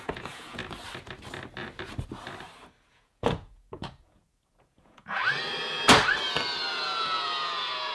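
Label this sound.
brad nailer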